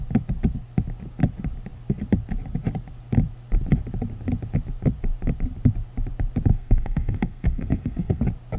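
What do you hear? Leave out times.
Spiky green silicone tube handled right on a foam-covered microphone: a dense, irregular run of soft rubbery taps and crackles as the spikes are squeezed and rubbed against the mic, over a steady low hum.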